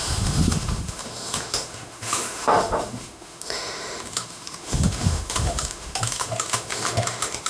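Wire whisk beating a thick egg and curd-cheese mixture in a bowl: a quick run of clicks and taps as the wires knock against the bowl, with one louder knock near two and a half seconds in.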